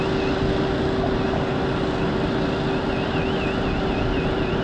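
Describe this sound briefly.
Emergency vehicles' engines running, a steady drone with a constant hum.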